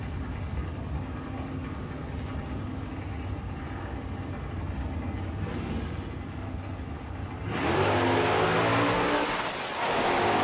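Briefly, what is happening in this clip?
Drag-racing cars' engines idling with a steady low rumble at the starting line.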